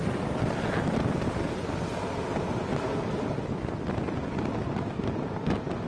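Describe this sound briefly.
F/A-18 Super Hornet's twin turbofan engines at full power during an electromagnetic-catapult launch from a carrier deck: a loud, steady jet roar that eases a little as the jet climbs away.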